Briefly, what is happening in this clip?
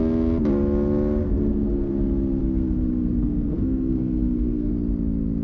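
The 2019 Aprilia Tuono V4 1100 Factory's V4 engine, heard onboard, pulling through the gears.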